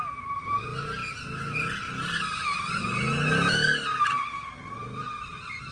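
A vehicle doing a burnout: tyres screeching with a wavering pitch while the engine revs up again and again.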